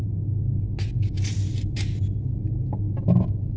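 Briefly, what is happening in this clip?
Kitchen knife cutting pieces from an apple held in the hand: a few short, crisp cuts and two soft knocks, over a steady low hum.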